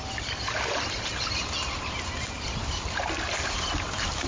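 Outdoor background noise: a steady low rumble with scattered soft rustles and clicks, as people walk through grass.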